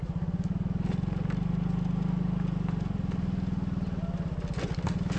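Motor scooter engine running steadily at low speed while the scooter rolls along a rough dirt lane, with a few sharp clicks near the end.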